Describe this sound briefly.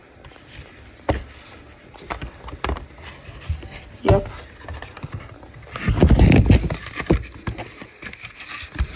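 Handling of a plastic DVD case and disc: scattered sharp clicks of the case being snapped open and the disc pried off its hub.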